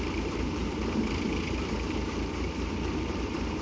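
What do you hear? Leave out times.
Tractor-driven Dasmesh paddy thresher running steadily while bundles of paddy are fed into it, the tractor's diesel engine holding a constant working speed under the load of the threshing drum.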